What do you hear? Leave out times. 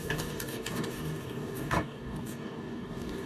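Hands squishing and pressing raw ground beef mixture into a metal mini meatloaf tin, with many small sticky clicks.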